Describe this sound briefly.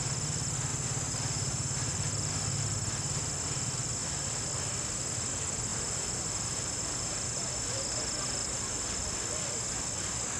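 Steady, high-pitched chorus of night insects, unbroken throughout.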